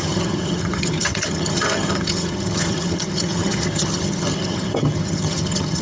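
Light clicks and taps of gloved hands handling a small brass fitting against a painted model-locomotive smoke box. Two sharper clicks come about a second in and about four and a half seconds in, over a faint steady hum.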